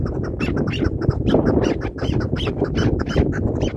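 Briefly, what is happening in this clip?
Chukar partridges calling: a rapid, continuous run of short clucking notes.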